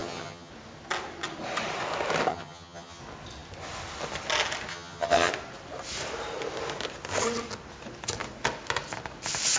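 Rushing puffs of breath blowing up a rubber balloon, with scattered knocks and rustles of toys being handled.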